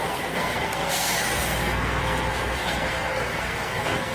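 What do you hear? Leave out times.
Steady low rumble of idling diesel semi trucks.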